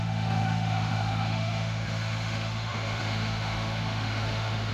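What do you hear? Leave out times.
Eicher 480 tractor's three-cylinder diesel engine running steadily under load as it drives a rotavator through wet mud. The engine note steps slightly up and down in pitch a few times.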